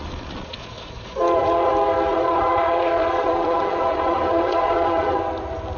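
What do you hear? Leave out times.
Air horn of a Union Pacific GE diesel locomotive sounding two long blasts and a short one.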